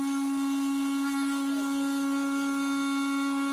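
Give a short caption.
Electric mixer grinder regrinding green chillies that were not yet ground fine, with some seeds still whole. The motor starts with a rougher, noisier sound.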